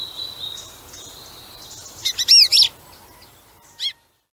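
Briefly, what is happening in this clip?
Small birds chirping and singing.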